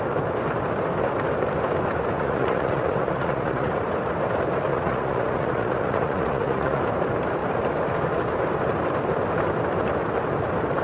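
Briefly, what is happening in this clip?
Gentle rain falling steadily on a window: an even hiss without single drops or other sounds standing out.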